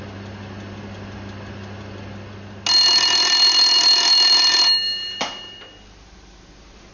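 Oven timer bell ringing loudly for about two seconds, signalling that the baking time is up, over the low steady hum of the running oven. A single sharp click follows shortly after the ringing stops.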